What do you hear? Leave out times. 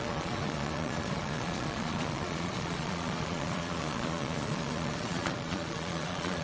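LDPE plastic film washing line running: electric motors and washing machinery give a loud, steady din, with water churning in the washer.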